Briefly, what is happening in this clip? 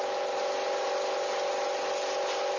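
Toilet roll rewinding machine running: a steady whine of several held tones over a constant hiss, unchanging throughout.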